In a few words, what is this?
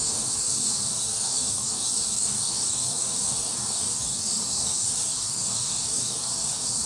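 cicadas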